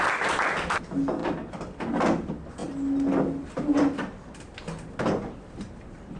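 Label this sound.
applause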